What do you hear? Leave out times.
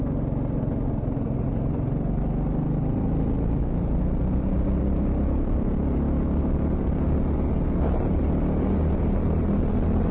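Honda 390 cc single-cylinder four-stroke kart engine heard from the driver's seat at racing speed. The engine note rises and falls as the throttle is opened on the straights and lifted for the corners.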